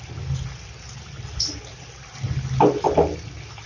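Hot oil sizzling steadily around sesame balls deep-frying in a wok. About three seconds in, a brief louder sound of two or three quick pulses rises over the sizzle.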